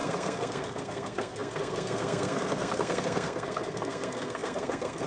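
Brother Luminaire single-needle embroidery machine sewing a satin fill at speed: rapid, steady needle stitching that starts a moment in.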